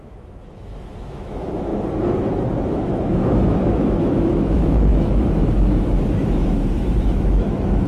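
Wind buffeting the microphone of a bicycle-mounted camera as the bike gathers speed: a loud, low rumble that swells over about two seconds and then holds.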